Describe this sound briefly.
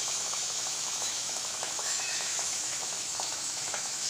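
Bajji-batter-coated idli pieces deep-frying in hot oil in a kadai: a faint, steady sizzle and bubbling with small scattered crackles.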